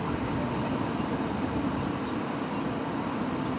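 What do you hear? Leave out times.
Spartan Gladiator fire engine's diesel engine running steadily at low speed as the truck pulls out of the station bay: a constant low rumble with no siren.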